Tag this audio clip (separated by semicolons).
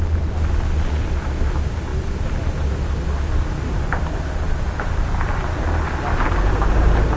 airplanes; car; pick-up; planes; traffic